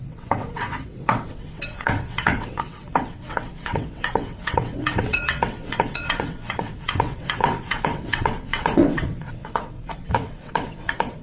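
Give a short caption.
Wooden rolling pin working dough on a round wooden chakla board: many light, irregular wooden clacks and knocks as the pin is rolled back and forth and the board shifts on the counter.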